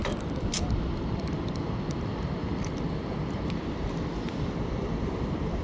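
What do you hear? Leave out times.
Steady low rumble of wind buffeting the microphone.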